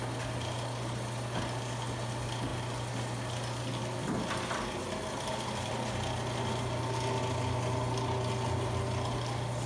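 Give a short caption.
Honey-extracting machinery running with a steady low hum.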